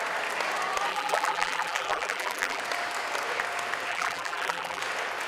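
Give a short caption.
Audience applauding steadily: dense, even clapping with a few faint voices heard through it.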